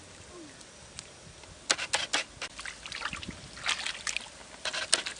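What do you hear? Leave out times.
Hands squelching and splashing in shallow muddy paddy water.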